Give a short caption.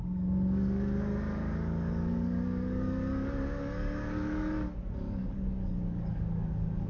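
Race car engine heard from inside its stripped cockpit, pulling hard around the track. Its pitch climbs steadily.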